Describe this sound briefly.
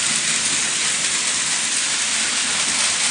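Plarail Advance and KATO N-gauge model trains running on their track: a steady whirring, rattling noise of small motors and wheels on rails.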